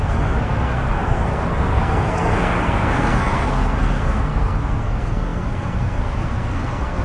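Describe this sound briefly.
City street traffic: a steady background of road noise.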